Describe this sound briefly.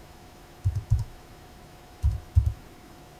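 Computer keyboard being typed slowly, single keys and short runs of two or three dull taps with pauses between, over a faint steady hum.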